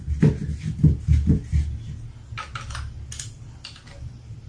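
A quick run of soft knocks for about two seconds, then a few sharper clicks, as the metal parts of a Toros Copolla TR12 shotgun's barrel assembly are handled and fitted by hand.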